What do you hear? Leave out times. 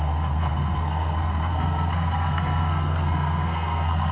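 Suzuki Bandit 1200's inline-four engine running steadily under the rider.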